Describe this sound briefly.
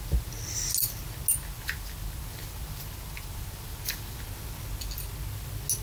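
Small steel parts of a Colt 1908 vest pocket pistol clicking and scraping as the frame is handled and worked on in gloved hands.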